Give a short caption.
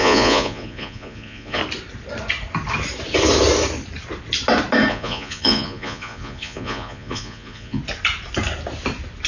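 People eating ramen noodles with chopsticks: several soft slurps of noodles.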